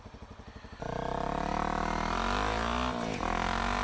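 Honda CRF250L's single-cylinder engine ticking over, then opening up as the bike pulls away about a second in, its note climbing in pitch, dipping briefly for an upshift around three seconds in and climbing again.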